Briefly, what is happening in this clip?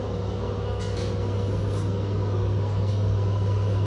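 A steady low hum.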